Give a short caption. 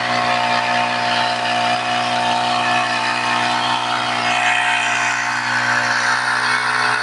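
Small petrol engine of a portable power sprayer running steadily at high speed, driving the pump that throws a long water jet.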